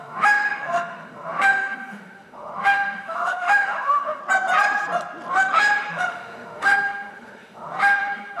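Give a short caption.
A hand-blown goose call played as a contest routine: a series of short honks and clucks.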